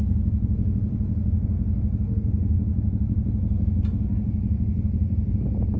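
Ferry's engines running with a steady low rumble, heard from the open deck. A single short click comes about four seconds in, and faint voices near the end.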